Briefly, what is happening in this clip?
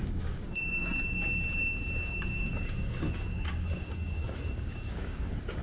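Walking ambience in a narrow stone alley.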